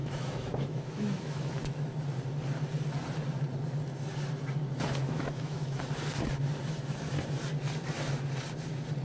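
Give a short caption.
Rustling and knocking of a padded sleeping bag or down jacket and camping gear being shifted around inside a car, many short handling noises over a steady low hum.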